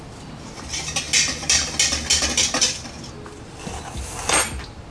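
A fork clinking against the bottom of a metal cake pan as holes are poked into the cake, a quick run of about ten clinks. Near the end, one ringing clink of a metal measuring cup against a stainless-steel mixing bowl.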